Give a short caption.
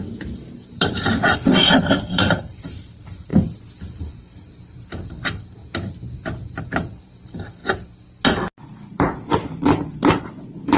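A utensil scraping and rubbing against a nonstick frying pan in bursts as pancakes are turned.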